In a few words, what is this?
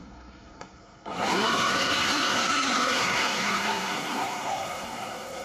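leaf blower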